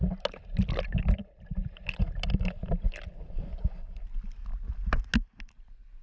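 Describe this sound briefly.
Sea water heard through a camera held just under the surface: a muffled low churning and gurgling.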